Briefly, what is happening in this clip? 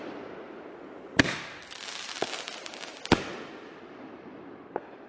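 Aerial fireworks going off.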